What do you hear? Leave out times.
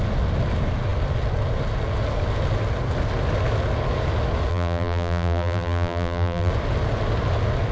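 Steady wind rumble on the microphone of a camera carried on a moving bicycle, with road and tyre noise underneath.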